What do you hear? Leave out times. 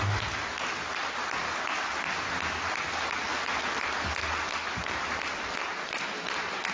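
Audience applauding.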